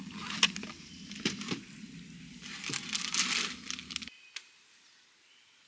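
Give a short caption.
Tteokbokki sauce bubbling and popping in a wide pan on a camping stove, with a crackling hiss and a low steady hum beneath.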